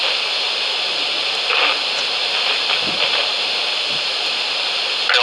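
A steady, even hiss with no clear events, broken only by a faint short sound about one and a half seconds in.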